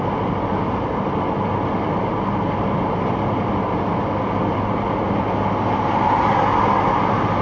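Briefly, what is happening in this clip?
Car cabin noise at motorway speed, as picked up by a dashcam: steady road and engine drone with a low hum.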